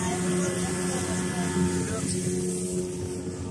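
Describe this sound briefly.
Speedboat engine running steadily at speed, over the rush of water and wind.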